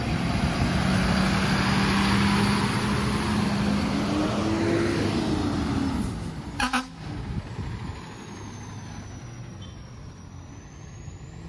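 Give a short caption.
Fire truck driving past at close range.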